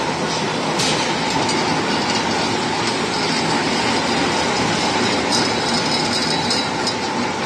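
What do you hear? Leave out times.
Steel rebar rolling mill line running: a steady, loud industrial din of rolling stands, roller tables and cooling water.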